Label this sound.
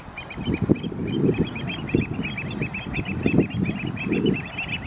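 bird flock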